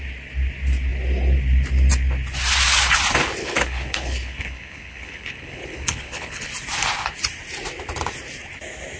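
Hands handling paper and tape on a journal page: soft paper rustling with scattered light clicks and taps. The loudest rustle comes about two and a half to three and a half seconds in.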